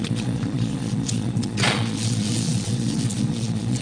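Hand rubbing printing paper down over an inked collagraph plate to transfer the print: papery rubbing with a louder swipe about one and a half seconds in, over a steady low hum.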